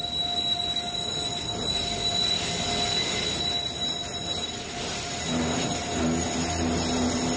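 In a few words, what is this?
freight train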